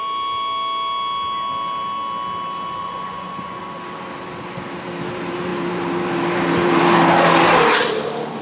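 Quasar enclosed feet-forward motorcycle's engine running as it rides up the road and passes close by. It grows louder to a peak nearly eight seconds in, then drops suddenly in loudness and pitch and fades as it moves away.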